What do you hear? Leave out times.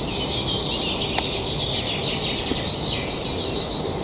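Woodland birdsong.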